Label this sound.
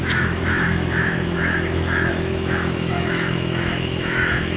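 bird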